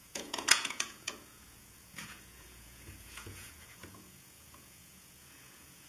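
Handling knocks and clicks as a plastic funnel is set into a motorcycle engine's oil filler hole: a quick cluster of sharp clicks about half a second in, the loudest, then a few lighter knocks around two and three to four seconds in.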